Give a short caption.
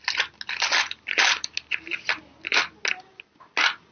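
A small plastic coin jar being opened and handled: a string of short clicks, crinkles and knocks.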